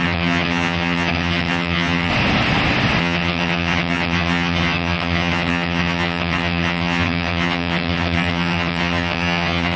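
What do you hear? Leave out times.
Whitewater river rapids rushing steadily, the water pouring through a foaming standing wave.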